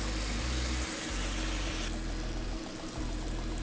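Freshly drained, wet spaghetti sizzling and hissing in a hot stainless steel frying pan with rendered guanciale fat as it is stirred with a spoon; the hiss falls away sharply about two seconds in.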